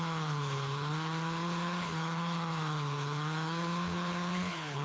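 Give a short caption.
Gasoline two-stroke chainsaw cutting into a thick round slab of wood.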